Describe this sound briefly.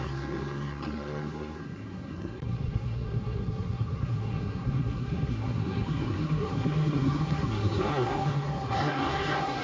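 Diesel-hauled trains passing close by: a steady rumble of locomotive and wheels on the rails.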